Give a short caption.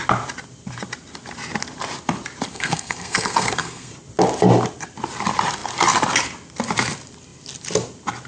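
Cardboard gift-style box being opened and handled, with the plastic wrap around a wall charger crinkling as it is lifted out: irregular rustling with a few sharp knocks of the box on the table.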